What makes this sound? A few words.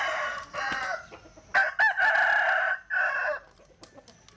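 rooster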